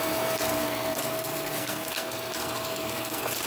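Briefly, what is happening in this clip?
HART stick vacuum running over carpet.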